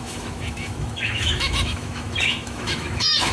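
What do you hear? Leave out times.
A flock of caged zebra finches giving short calls.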